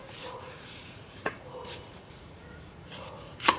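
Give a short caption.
Chef's knife cutting on a wooden chopping block: a quick run of light taps while slicing red bell pepper.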